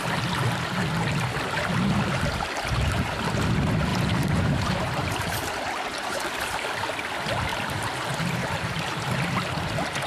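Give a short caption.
Steady rush of river current flowing past rocks.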